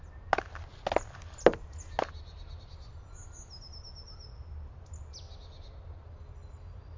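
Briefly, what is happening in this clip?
Forest ambience with small birds chirping and trilling over a steady low rumble.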